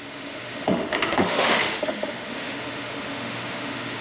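Metal parts of a Honda BOYA automatic transmission clinking and knocking, followed by a short scrape, as a clutch drum is worked off its shaft.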